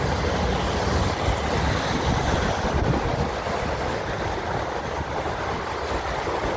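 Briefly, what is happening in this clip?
Traffic passing on snowy city streets: a steady rushing that swells as vehicles go by, with wind rumbling on the microphone.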